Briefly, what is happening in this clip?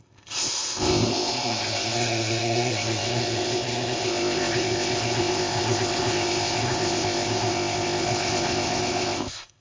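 Small electric drill running in two long stretches.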